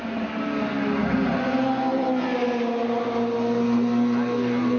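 Open-wheel formula racing car's engine running hard at high revs as the car climbs past, getting louder about a second in and then holding a steady high pitch.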